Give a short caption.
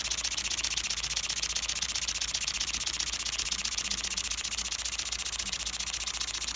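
Miniature single-cylinder oscillating model engine of the 'Huff 'n' Puff' type running fast. It gives a rapid, even, thin ticking hiss of exhaust puffs.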